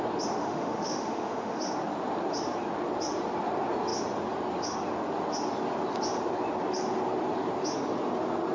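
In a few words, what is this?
chirping animal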